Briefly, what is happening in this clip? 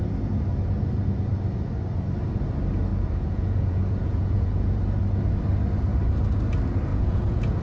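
Mercedes-Benz Tourismo coach under way, heard from inside the passenger cabin: a steady low hum of the diesel engine and tyre rumble.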